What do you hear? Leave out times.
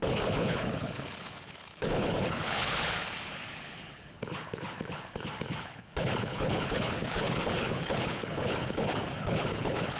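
'Say What' 100-shot compound fireworks cake firing very fast salvos: long runs of rapid reports in quick succession, like a machine gun. The firing comes in several volleys, each restarting loudly after a short dip.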